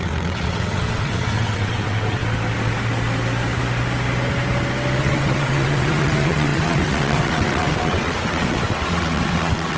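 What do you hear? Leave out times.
Tractor's diesel engine running under way.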